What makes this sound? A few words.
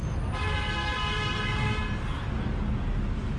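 vehicle horn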